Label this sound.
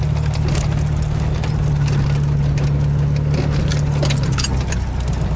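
car engine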